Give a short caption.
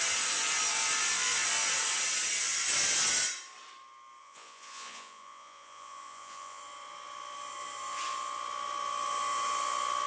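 Wet tile saw's diamond blade grinding through tile, the motor bogging down because the saw is low on water.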